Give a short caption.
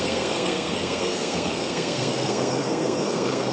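Handheld kitchen gas blowtorch burning steadily, its flame caramelizing the sugar crust of a crème brûlée.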